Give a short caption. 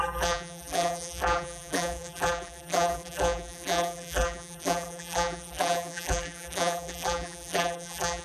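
Hand tyre pump being worked to inflate a bicycle tyre towards 65 PSI.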